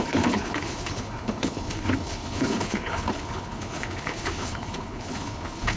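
Spinning fishing reel being cranked, a light mechanical whir with scattered small clicks.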